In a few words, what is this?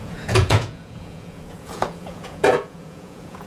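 kitchenware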